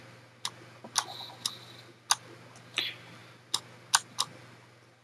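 Computer mouse clicking: about ten short, sharp clicks at irregular spacing, over a faint steady low hum.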